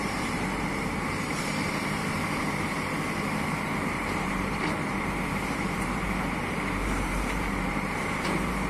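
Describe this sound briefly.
Kirloskar diesel engine of a JCB 3DX backhoe loader running steadily under working load as the backhoe digs, with a few short sharp knocks.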